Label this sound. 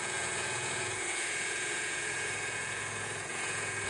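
belt sander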